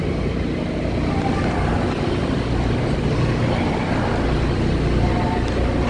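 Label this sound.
subway train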